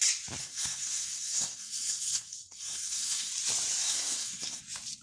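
Rustling and crinkling of white packaging wrap being handled and pulled off a boxed Bluetooth speaker, with a sharp crackle about a quarter second in and irregular crackles throughout.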